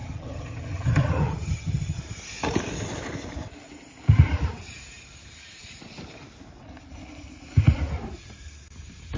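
Mountain bike tyres rolling over dirt and a wooden kicker ramp, a rough rolling noise that builds and stops suddenly about three and a half seconds in, with dull thuds about a second in, near the middle and near the end.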